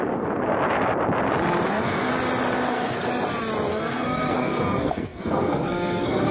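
FG Sportsline large-scale RC car's small petrol two-stroke engine running as the car is driven, its pitch rising and falling with the throttle. The revs drop briefly about two-thirds of the way through, then pick up again.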